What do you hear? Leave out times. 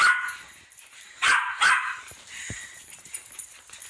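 A small dog barking.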